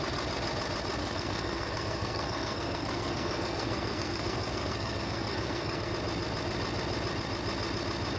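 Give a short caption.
Class 50 diesel locomotive's English Electric 16CSVT V16 engine running just after a cold start.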